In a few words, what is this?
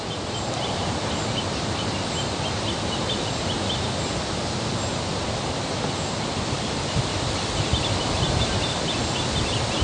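grebe chick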